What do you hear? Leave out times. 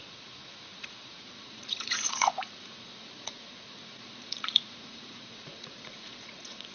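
A wire whisk beating wet muffin batter (eggs, yogurt, lemon juice) in a glass bowl.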